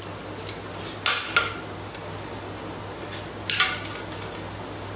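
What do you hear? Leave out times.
Spatula scraping and knocking inside the stainless steel Thermomix mixing bowl as the last bechamel sauce is scraped out. There are about six sharp knocks, some leaving the bowl ringing briefly, over a steady low hum.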